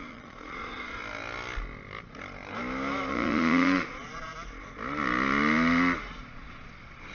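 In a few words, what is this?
dirt bike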